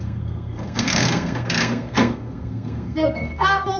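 The metal coin mechanism of a coin-operated ball-vending machine being cranked: a loud rattling ratchet for about a second, then a short sharp clack. A voice comes in near the end.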